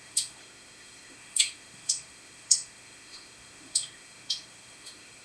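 Close-up eating sounds: mouth clicks and smacks while chewing crispy fried pork cheek, about seven short, sharp clicks spaced irregularly.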